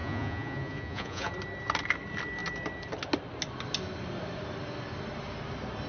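Aftermarket electric tailgate system on a Toyota Harrier: a steady high beep for about three seconds, with a run of sharp clicks and clacks in the middle, the loudest about one and a half seconds in, over a low steady hum.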